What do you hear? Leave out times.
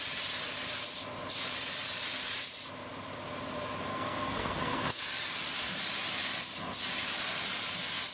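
Compressed-air spray gun with a suction-feed cup spraying acrylic paint onto car body panels.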